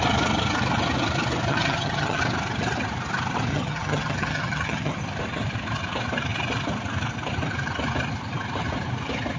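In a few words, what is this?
train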